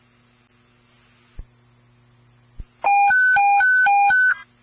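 Dispatch radio alert tone: a loud warble alternating between a low and a high pitch, three low-high pairs over about a second and a half, preceded by two short clicks of the radio channel keying. A low hum from the channel runs underneath. The tone is the kind that precedes a priority broadcast to all units.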